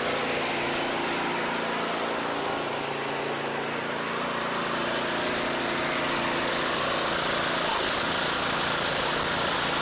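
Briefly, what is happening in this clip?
Snowblower's 208cc single-cylinder engine, pull-started on choke, catching on the first pull and running steadily.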